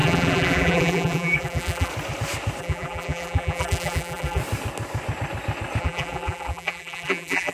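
An engine running with an even chug, loud at first, then dropping sharply about half a second in and fading until it stops about six and a half seconds in.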